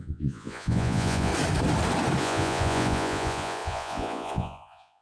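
Sea waves breaking and washing over shoreline rocks: a loud, even hiss of surf that sets in about half a second in, fades slowly and cuts off shortly before the end. Wind rumbles on the microphone at the start.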